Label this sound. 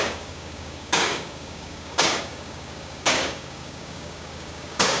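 swing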